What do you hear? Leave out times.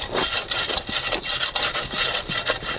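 A blunt garden hoe scraping through the soil of a vegetable bed in quick, repeated strokes.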